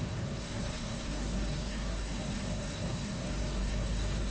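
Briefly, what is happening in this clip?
Steady hiss with a low electrical hum and a few faint, unchanging high whines, the noise floor of the film-to-video transfer; no other sound.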